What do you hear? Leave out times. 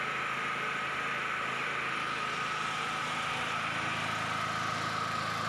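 XLNT-3500E portable petrol generator running steadily just after starting.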